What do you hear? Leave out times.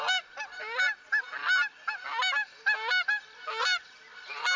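A flock of geese honking.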